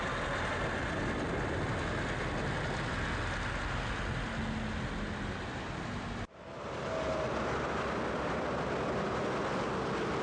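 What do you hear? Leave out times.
Scania V8 truck engine running on the road, with heavy road noise.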